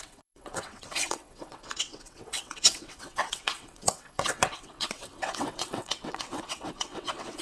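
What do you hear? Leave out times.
Close-up eating sounds: chewing and crunching, mixed with the crinkle of plastic snack packets being opened. The sounds come in scattered short clicks and crackles.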